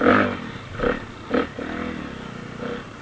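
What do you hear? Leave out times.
Off-road motorcycle engine revving in short, repeated throttle bursts over a steady lower running note while riding over obstacles, about a dozen surges.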